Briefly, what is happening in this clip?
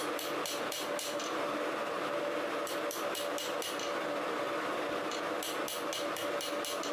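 Hand hammer striking red-hot rebar on a steel anvil, forging the bar's end with fast runs of blows broken by short pauses. A steady hum runs underneath.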